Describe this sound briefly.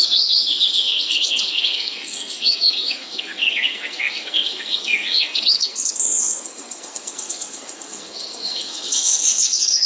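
Birds chirping and singing in a dense chorus of quick rising and falling notes, with a steady high-pitched insect buzz that comes and goes several times.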